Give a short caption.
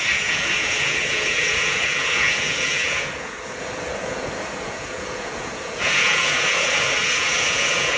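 Vapor hone blast nozzle hissing as it sprays a wet slurry of glass beads and compressed air onto a carburetor part.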